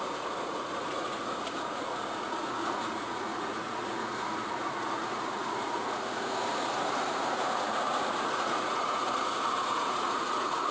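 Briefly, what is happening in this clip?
An engine running steadily.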